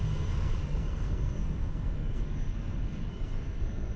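Steady rumble of a passenger train coach rolling along the track, heard from inside the car.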